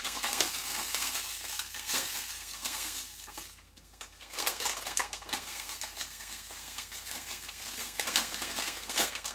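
Light brown soft sugar poured from a plastic bag into a steel measuring cup, with the bag crinkling and rustling throughout and a brief lull about three and a half seconds in.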